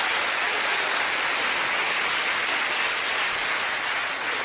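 Large theatre audience applauding a joke: dense, steady clapping that eases off slightly near the end.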